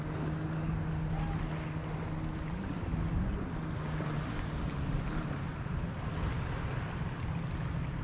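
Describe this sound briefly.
Small sea waves lapping and sloshing around a wading angler's legs, with wind buffeting the microphone.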